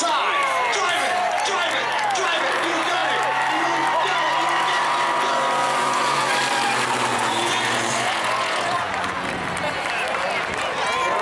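A 2002 Chevy Silverado 2500HD's 6.0 V8, breathing through Flowmaster mufflers, runs hard while the truck drifts, with its rear tyres squealing and smoking. The engine note holds steady through the middle and drops away about eight and a half seconds in. Voices carry over it at the start and near the end.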